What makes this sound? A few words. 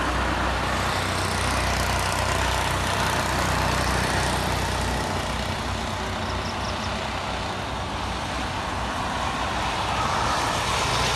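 jet engine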